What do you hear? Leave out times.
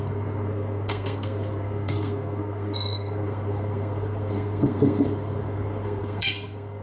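Chopsticks clinking and knocking against a hot pot and dishes.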